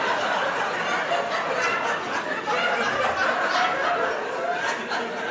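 Audience laughing, many voices together.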